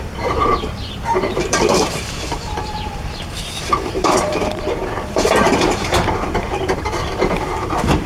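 A few short bird-like calls over irregular light rustling, with one sharp knock about four seconds in.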